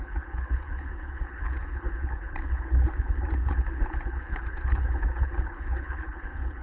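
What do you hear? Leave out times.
Mountain bike descending a rough, rocky forest trail: steady rumble and rattle of the bike and wind buffeting a body-mounted action camera's microphone.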